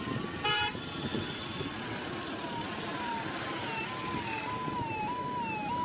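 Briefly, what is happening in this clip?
Road noise from riding on a scooter through traffic: a steady engine and wind rush with brief horn toots.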